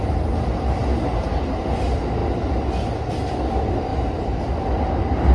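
JR E233-series electric commuter train running at speed, a steady low rumble of its running gear heard inside the driver's cab.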